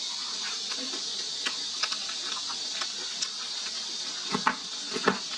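Close-up eating sounds: small clicks of chewing and wooden chopsticks in a ceramic bowl of crispy fried pork and rice, with two louder clatters about four and a half seconds in, over a steady background hiss.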